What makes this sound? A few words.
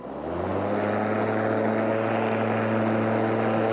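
lawn mower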